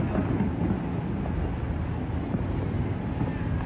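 Distant fireworks going off across the city: a few short pops in quick succession about half a second in and another about two and a half seconds in, over a steady low rumble.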